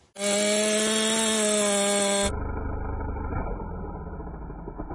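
Custom nitrous-equipped Stihl MS460-series two-stroke chainsaw held flat out, a steady high-pitched scream that starts suddenly and cuts off abruptly about two and a half seconds in. After it comes a dull, muffled low rumble with the highs cut off.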